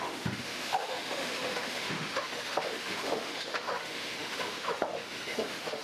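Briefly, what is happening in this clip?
Food sizzling in a hot wok while a metal ladle rapidly scrapes and knocks against the pan in a continuous, irregular clatter.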